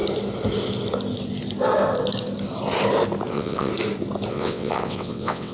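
Close-miked wet eating sounds: sticky clicks and squelches as fingers mash rice into curry gravy on a steel plate, mixed with mouth clicks from chewing.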